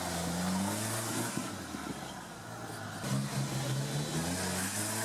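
Mitsubishi Pajero 4x4's engine revving hard under load while driving off-road, its pitch rising and falling; it eases off about two seconds in, then climbs again just past three seconds.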